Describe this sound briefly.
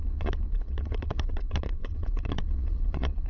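Jeep 4x4 driving over a rough, rutted dirt road: a steady low rumble with frequent knocks and rattles as it jolts over the bumps and holes.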